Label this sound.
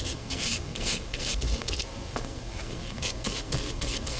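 glue brush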